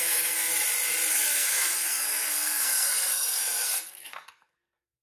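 Milwaukee M12 Fuel brushless 5-3/8-inch cordless circular saw cutting across 3/4-inch plywood, a steady loud saw noise of blade through wood. About four seconds in the cut ends and the saw stops, the blade winding down briefly.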